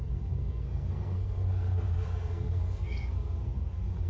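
Steady low rumble of background noise on a video-call audio feed during a pause in speech, with a brief faint high tone about three seconds in.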